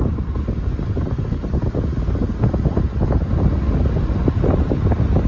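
Loud wind buffeting the microphone at an open car window while the car drives along, with rumble from the car and road underneath.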